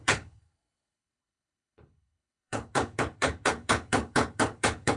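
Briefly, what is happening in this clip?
Hammer peening rivets that fasten a wooden dory's planking.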